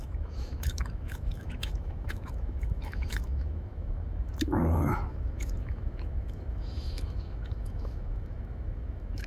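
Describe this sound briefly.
A person chewing and biting food close to the microphone, with many small crunching clicks.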